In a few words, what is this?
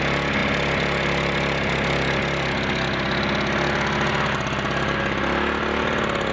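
lawn mower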